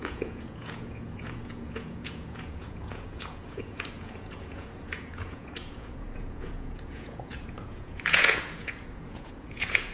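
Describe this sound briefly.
Hard-shell beef tacos being bitten and chewed.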